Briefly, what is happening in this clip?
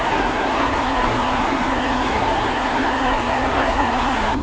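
Mercedes-Benz B-Class Electric Drive driving, heard as tyre and road noise with no engine note, with traffic around.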